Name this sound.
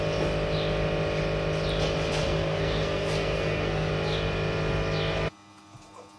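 machine hum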